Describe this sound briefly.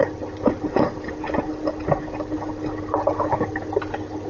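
Cardboard box being opened by hand and a plastic USB fan in its plastic sleeve pulled out.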